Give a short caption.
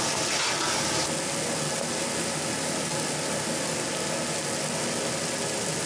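Kitchen noise at a burger grill: a steady frying hiss over a steady mechanical hum.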